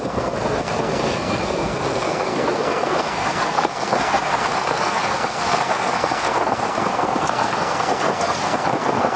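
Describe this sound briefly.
A motorcycle under way on a dirt road: steady wind rush over the microphone with the engine and tyre noise beneath it.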